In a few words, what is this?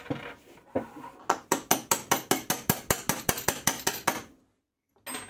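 hammer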